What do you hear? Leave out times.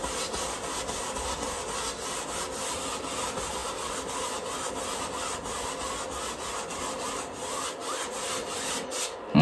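A paintbrush's bristles rubbing and scrubbing over the canvas in quiet repeated strokes, blending wet paint.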